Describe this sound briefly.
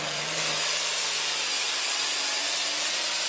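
International 1086 Super Farm pulling tractor's turbocharged diesel at full throttle, hauling the sled down the track.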